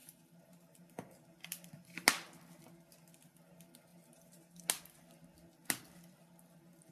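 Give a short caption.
Wood fire crackling, with sharp irregular pops, over a steady low hum.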